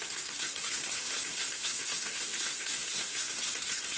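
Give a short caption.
Stuart model steam engines running on compressed air: a fast, even exhaust beat with air hiss.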